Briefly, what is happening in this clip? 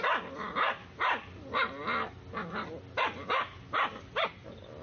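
Young Taiwan dog puppy, about two months old, barking in quick runs of short barks.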